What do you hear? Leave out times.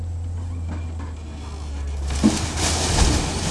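Hydraulic excavator running steadily while its bucket tears into a wooden house with a corrugated-iron roof: timber and metal roofing sheets crash and clatter.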